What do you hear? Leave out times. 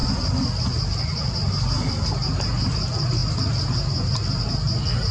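Insects calling in a steady, high, fast-pulsing drone.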